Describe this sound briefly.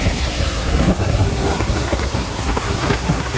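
Loud rushing road and wind noise from driving alongside a semi-truck on a rain-soaked highway: tyres hissing through water on the pavement, with wind buffeting the microphone.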